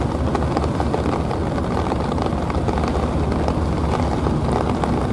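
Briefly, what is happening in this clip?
Steady rain falling, a dense hiss full of fine drop ticks.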